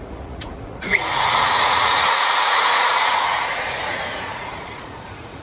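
Power drill boring a test hole into a wood board: the motor whines up about half a second in and runs steadily, then its whine falls as it winds down and the noise fades away over the last couple of seconds.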